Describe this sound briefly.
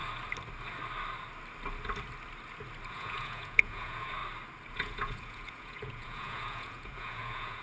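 Single scull rowed at a steady-state pace of about 17–18 strokes a minute: water rushing past the hull.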